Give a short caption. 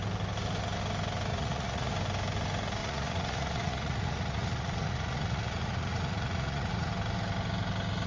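The small engines of a mini tractor and its towed grass chopper run steadily while the chopper cuts standing grass and blows the cuttings into a mesh cage trailer.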